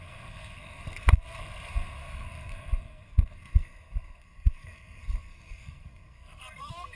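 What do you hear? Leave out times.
Wind and sea-water rush on a head-mounted action camera's microphone aboard a sailboat, broken by a series of short low thumps and knocks.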